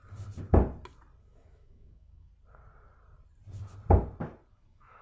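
Two 23 g Designa Smoothie V2 M3 steel-tip darts thudding into a Winmau Blade Dual Core bristle dartboard, one about half a second in and the next some three seconds later, each with a short faint swish just before the hit.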